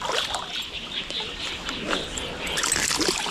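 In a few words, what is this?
fish splash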